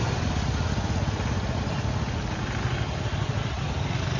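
Motor scooter running at low speed, a steady low rumble with a fast even flutter.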